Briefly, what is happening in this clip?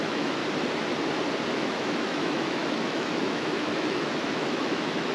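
Steady, loud rush of a mountain trout creek pouring over a small rocky cascade into a pool.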